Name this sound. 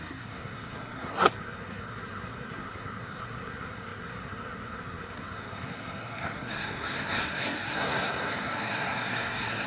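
chainsaw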